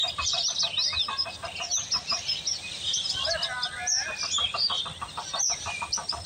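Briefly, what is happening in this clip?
Many small birds chirping together: a dense chorus of short, high chirps throughout.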